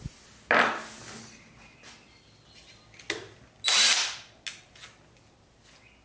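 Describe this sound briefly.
DeWalt cordless drill spun in several short bursts while an abrasive wheel on a mandrel is fitted in its chuck.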